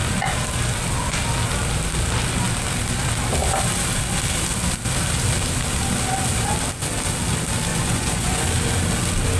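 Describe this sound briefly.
Tomatoes and aromatics sizzling steadily in hot oil in a nonstick frying pan, with a wooden spatula stirring and a few sharp taps against the pan now and then.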